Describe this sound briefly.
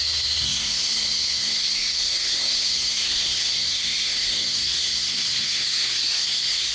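Micro RC helicopter's small electric motors and rotor blades whirring in flight: a steady, high-pitched whine with hiss, holding the same level throughout.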